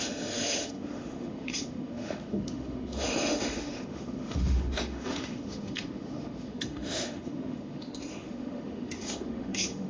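Close-up eating sounds: chewing on a mouthful of instant noodles, with a metal fork clicking and scraping against a ceramic bowl. One dull knock about four and a half seconds in is the loudest sound.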